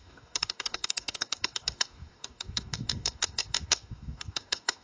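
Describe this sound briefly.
Wooden drumsticks played fast on glacier ice.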